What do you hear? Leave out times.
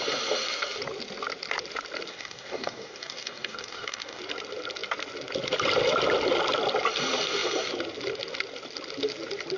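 Underwater ambience picked up by a submerged camera.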